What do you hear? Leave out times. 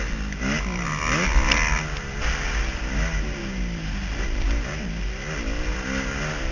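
Motocross bike engine revving up and down as it is ridden round a dirt track, picked up by an onboard camera with a heavy low rumble on the microphone. A few sharp knocks come through.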